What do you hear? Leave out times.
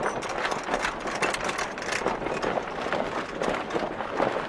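Water rushing and splashing along a sailing yacht's hull as she sails through choppy water, with irregular small slaps of waves against the bow.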